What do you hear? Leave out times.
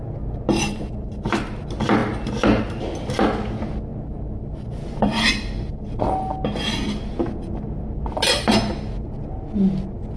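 Kitchen knife chopping carrots on a wooden chopping board.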